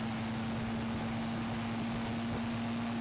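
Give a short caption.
A road vehicle's engine running steadily as it drives through floodwater, its pitch slowly rising over the whole stretch, over a continuous rush of water spray from the tyres.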